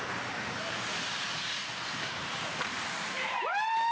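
Ice hockey rink noise of crowd and play, then near the end a loud siren-like tone winds up and holds as the goal goes in.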